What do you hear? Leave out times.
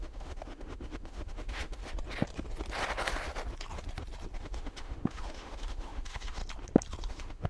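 Close-miked chewing and crunching of powdery freezer frost, a run of small crackles and clicks.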